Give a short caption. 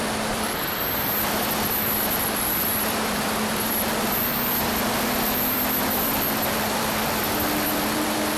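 Mako flying wing in flight, heard through its onboard camera's microphone: a loud, steady rush of wind over the airframe with the electric motor and propeller humming underneath.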